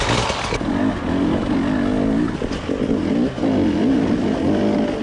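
A KTM enduro dirt bike's engine, heard from on board, revving up and down in quick throttle blips as it picks its way along a rocky trail. There is a short harsh blast of noise in the first second.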